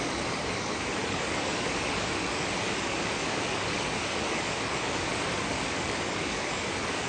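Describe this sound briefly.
Heavy rain falling steadily, an even rushing hiss.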